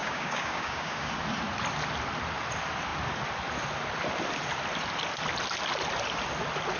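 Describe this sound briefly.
Creek water running with wind buffeting a head-mounted action camera's microphone.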